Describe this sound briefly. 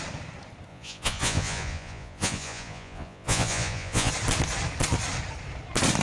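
Aerial fireworks shells bursting overhead.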